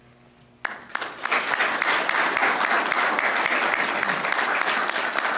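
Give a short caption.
Audience applauding.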